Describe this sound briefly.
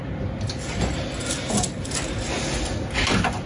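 Small clicks and rattles of a round multi-pin cable connector being pushed into a laser water chiller's socket and its nut being turned.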